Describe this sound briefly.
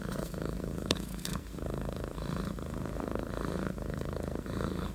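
Calico kitten purring steadily, a close low rumble, while being stroked.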